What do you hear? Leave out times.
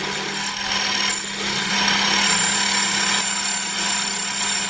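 Small bench metal lathe running, with the tool taking a boring cut to open the bore of an aluminium part to size.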